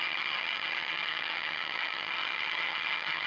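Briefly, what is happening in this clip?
Sound-equipped HO scale model diesel locomotive playing its engine sound through its small onboard speaker: a steady hissing drone with no change as the train rolls along.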